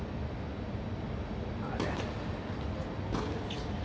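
Tennis ball struck by a racket in a rally on a hard court: one sharp hit about two seconds in, then a few fainter ball hits and bounces, over a steady low background rumble.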